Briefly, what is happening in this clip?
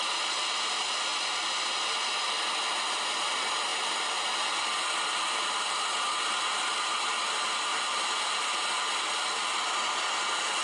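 Gas torch burning with a steady rushing hiss, its flame played into a ceramic melting dish to melt down recovered metal.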